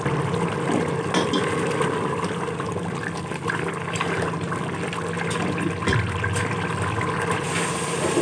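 Boiled black chickpeas frying and bubbling in oil in an aluminium pressure-cooker pot, a steady sizzle while a wooden spoon stirs them, with a couple of knocks of the spoon against the pot.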